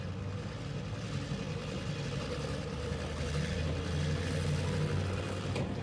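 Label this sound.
car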